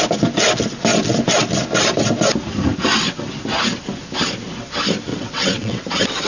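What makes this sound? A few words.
hand plane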